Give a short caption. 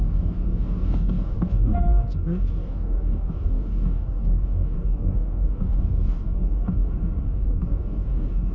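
Tyre and road rumble heard inside the cabin of a car driving slowly over a snow-covered road.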